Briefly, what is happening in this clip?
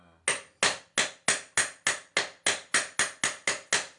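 Hammer tapping a ball bearing around its outer edge to drive it into its seat in a pressure-washer pump, with a bearing that is sitting crooked. A few spaced taps come first.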